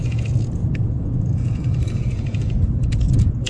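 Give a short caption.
Wind buffeting the microphone as a steady low rumble.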